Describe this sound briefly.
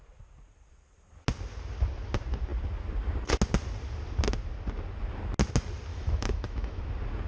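Aerial fireworks shells bursting in a series of sharp bangs.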